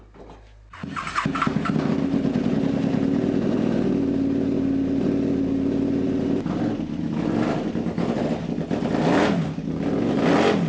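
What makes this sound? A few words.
motorcycle engine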